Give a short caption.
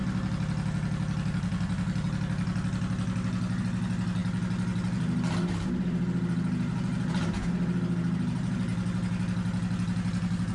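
2003 Honda VTX1800C's big V-twin idling through a newly fitted Cobra slash-cut exhaust.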